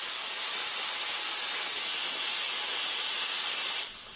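Steam locomotive venting steam: a steady hiss that cuts off about four seconds in.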